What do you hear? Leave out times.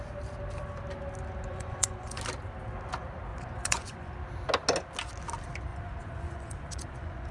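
Scattered clicks and light rattles of a removed fuel injector rail and its wiring harness being handled, the plastic connectors and metal rail knocking together, over steady low background noise.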